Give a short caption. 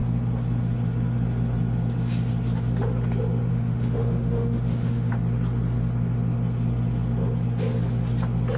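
A steady low hum throughout.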